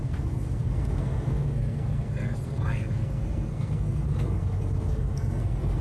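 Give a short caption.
Semi truck's diesel engine heard from inside the cab while driving.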